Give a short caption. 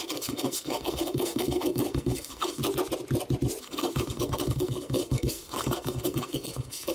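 A ballpoint pen scratching on paper as words are handwritten.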